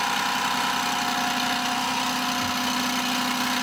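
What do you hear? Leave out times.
Electric scroll saw running steadily, its reciprocating blade cutting through plywood.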